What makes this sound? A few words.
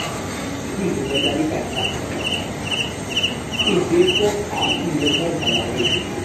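cricket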